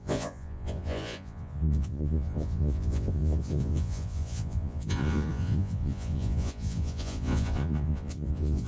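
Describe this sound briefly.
A metal fork clinking and scraping against a perforated steel steamer basket and the chiminea's grate as it prods glowing charcoal, with many sharp clicks and a low rumble underneath.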